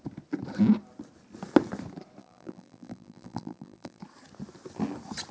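A tight-fitting lid of a cardboard coffin-shaped box being worked at by hand, with irregular taps, knocks and scrapes of the cardboard as it refuses to open.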